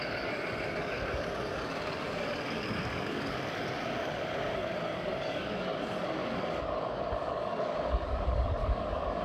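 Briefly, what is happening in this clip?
Scale RC truck sound modules playing diesel lorry engine noise, with a reversing beeper, over the steady din of a busy show hall.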